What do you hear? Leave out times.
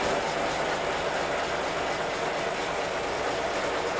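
Turbocharged Isuzu marine diesel engine running steadily at low revs.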